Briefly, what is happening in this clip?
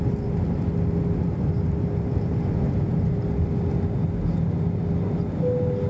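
Steady cabin noise of an Airbus airliner in flight, heard from inside at a window seat over the wing: constant engine drone and airflow rush, with a low steady hum and a higher steady tone running through it.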